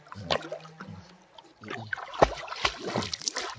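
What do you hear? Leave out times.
Labrador swimming, its paddling legs splashing and churning the water.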